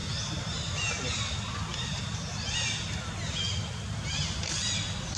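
Short, high animal chirps that each fall in pitch, repeating again and again, over a steady low rumble.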